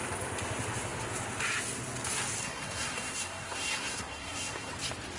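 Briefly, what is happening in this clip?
Street traffic.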